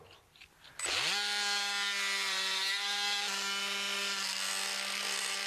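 Surgical oscillating bone saw starting up about a second in, quickly winding up to a steady high buzz, and cutting bone through a slotted cutting block for a resection cut; it stops near the end.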